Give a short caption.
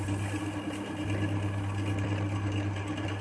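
Wood lathe running with a steady motor hum.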